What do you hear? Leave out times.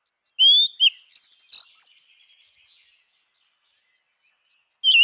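Male grey-winged blackbird singing.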